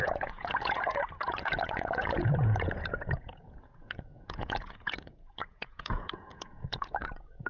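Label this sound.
water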